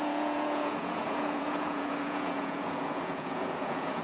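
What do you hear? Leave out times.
Car engine and tyre noise heard from inside the cabin while driving, the engine note slowly rising and falling with speed.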